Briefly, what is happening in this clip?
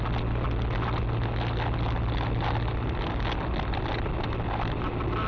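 Steady in-cabin driving noise picked up by a car dashcam on a wet road, with tyre and road noise over a constant low engine drone.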